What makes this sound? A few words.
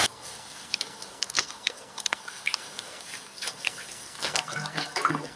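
bathtub water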